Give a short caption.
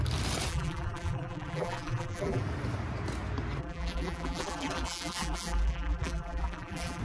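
Wrapping paper crinkling and rustling as a parcel is unwrapped by hand, with scattered small clicks and knocks.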